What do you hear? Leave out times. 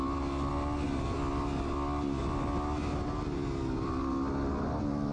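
Dirt bike engine running under way, heard from on the bike. Its pitch shifts with throttle and gear changes.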